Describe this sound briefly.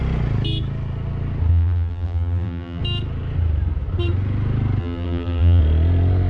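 TVS Apache 160 single-cylinder motorcycle engine running under way, its pitch rising and falling with the throttle.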